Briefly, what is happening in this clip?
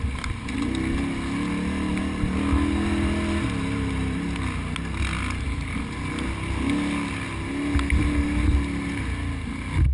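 Can-Am Outlander ATV engine running at race pace, its revs rising and falling over and over, with a few sharp knocks scattered through.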